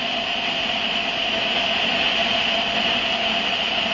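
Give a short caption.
Motorbike riding at a steady speed: an even mix of engine and wind rush picked up by a handlebar-mounted camera, with no change in pitch.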